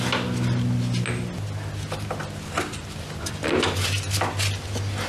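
Light metal clinks and clicks as a new front sprocket is slid onto the splined countershaft of a Honda 400EX quad, the loudest knock about three and a half seconds in, over a low hum.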